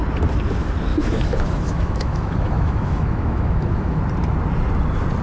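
Steady low rumbling noise of wind on the microphone and water moving around a small boat, with a few faint clicks.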